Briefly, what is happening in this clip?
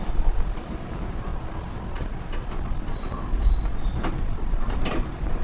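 Handling noise: scattered clicks and taps of a handheld microphone and its cardboard box being handled, over a steady low rumble.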